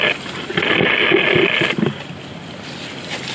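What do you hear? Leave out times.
A loud, steady trilling chorus of calling insects.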